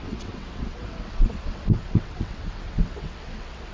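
A handful of short, dull low thumps, the loudest about two seconds in, over a steady low hum from the sound system.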